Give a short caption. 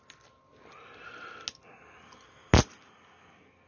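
Plastic shrink-wrap being slit and torn off a DVD box set, crinkling and crackling.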